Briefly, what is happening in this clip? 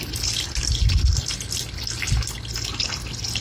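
Water pouring from a plastic bucket into the plastic tank of a 2-gallon battery sprayer: a faint, steady trickle and splash.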